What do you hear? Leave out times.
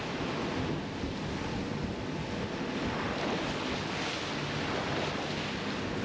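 Wind buffeting the microphone and rough sea rushing and breaking around a sailing yacht in a big, confused swell, rising and falling in surges.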